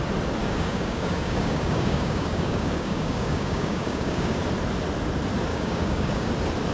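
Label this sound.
ocean waves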